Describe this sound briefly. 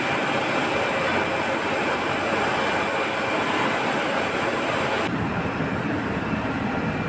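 Steady, loud machinery noise of a running reverse-osmosis water plant (pumps and motors).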